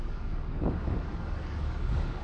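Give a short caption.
Steady low rumble of a car being driven: engine and tyre-on-road noise.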